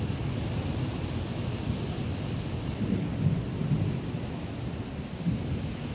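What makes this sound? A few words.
floodwater spray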